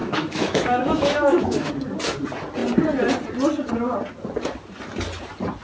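Speech: several young voices talking over one another, with no clear words.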